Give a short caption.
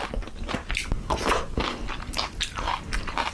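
Close-miked chewing of rice and chicken stew eaten by hand, with a steady run of irregular short, sharp mouth clicks.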